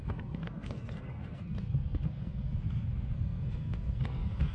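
Wind buffeting the microphone as a steady low rumble, with scattered rustles and knocks over it.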